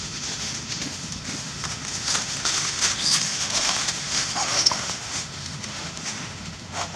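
Young long-tailed macaques giving a few short, high squeaks and whimpers, mostly around the middle and once near the end, over the crackling rustle of dry leaves as they move about on them.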